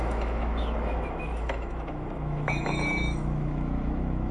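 A mechanic's hand tool working at a motorcycle's rear wheel axle, with one sharp metallic clink that rings briefly a little past halfway through, over a steady low rumble.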